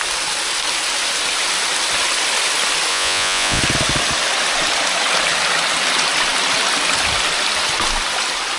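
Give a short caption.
Running water, like a stream, making a steady rush.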